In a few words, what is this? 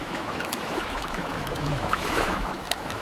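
waves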